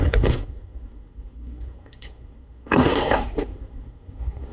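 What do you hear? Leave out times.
Handling noises from a carbon pile load tester's heavy cables and clamps: irregular knocks, rustling and metallic clatter in several bursts.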